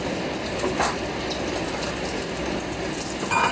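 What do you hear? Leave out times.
A steady, even hiss in the background.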